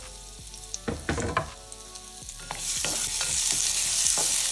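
Chopped onion frying in hot oil in a pot, stirred with a wooden spatula: a few knocks and a scraping clatter in the first two seconds, then the sizzle grows louder about three seconds in and holds.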